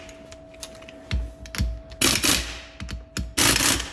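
Handheld pneumatic air tool run in two short bursts, about a second and a half apart, on the engine's 8 mm crankcase bolts, nipping them to check they are tight. A few light clicks of the socket being fitted come before.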